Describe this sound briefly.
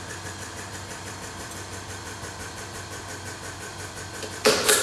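Hydraulic press's pump motor running steadily while the ram presses down on a Russian steel military helmet.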